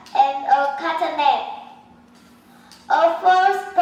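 A child's voice speaking, with a pause of about a second in the middle before speaking resumes.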